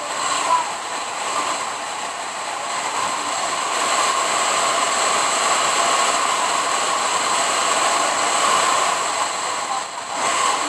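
Steady road and wind noise of a car driving, dipping briefly near the end.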